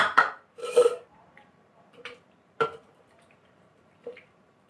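Cherries tipped from a ceramic bowl into a plastic blender beaker, clattering: two louder clatters in the first second, then a few lighter single knocks spaced about a second apart.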